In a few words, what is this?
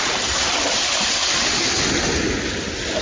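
sea waves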